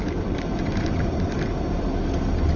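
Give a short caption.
Car interior noise while driving: a steady engine and road rumble.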